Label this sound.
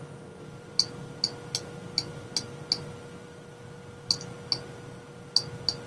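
computer mouse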